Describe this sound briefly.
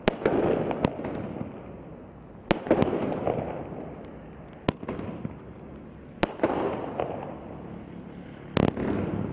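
Consumer fireworks cake firing shot after shot.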